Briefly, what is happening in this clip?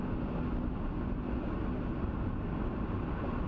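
Steady road and engine noise inside a car cruising at highway speed, a constant low drone with no sudden events.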